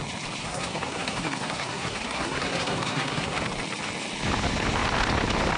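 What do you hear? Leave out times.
A passenger train running along the line, heard from an open carriage window, with wind rushing over the microphone. The low wind buffeting comes and goes.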